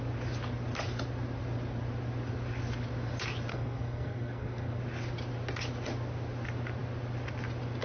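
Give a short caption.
Polaroid-style photo cards being handled and flipped through: scattered light taps and clicks, about ten spread unevenly, over a steady low hum.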